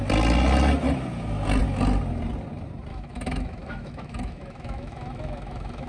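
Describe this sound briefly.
Tractor diesel engine, running with its bonnet off, revved up and down in several surges.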